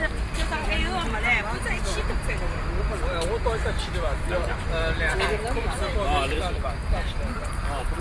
黃興公園, Shanghai - walking in the park
Walking inside the park amusement park, Binaural recording, Zoom H6+ Soundman OKM II ( SoundMap20131122- 5 )
22 November 2013, 17:00